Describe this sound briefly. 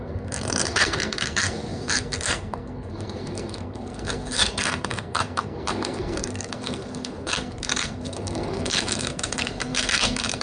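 Metal tweezers clicking and scraping against a smartphone's plastic inner frame and parts, in four bursts of quick sharp clicks with short pauses between.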